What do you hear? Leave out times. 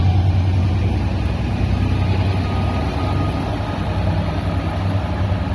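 Class 66 diesel-electric locomotive's two-stroke V12 engine running as it pulls past on its own, with a deep, steady rumble that grows loudest as it draws level.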